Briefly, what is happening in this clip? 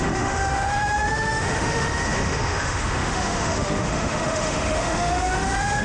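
Electric go-kart motor whining under a heavy, steady low rumble, the whine's pitch rising as the kart speeds up and falling as it slows, several times over.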